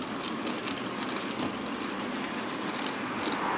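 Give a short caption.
Steady rush of wind and tyre noise from an electric bike being ridden on the street, with no engine sound and a few faint clicks.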